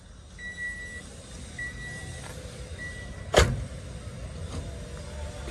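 A Toyota Innova's door-open warning chime beeping steadily, about one half-second beep a second, then the car door slams shut a little past halfway and the beeping stops.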